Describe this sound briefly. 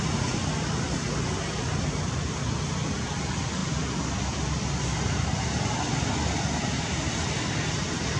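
Steady rushing background noise with a low rumble underneath, unchanging throughout.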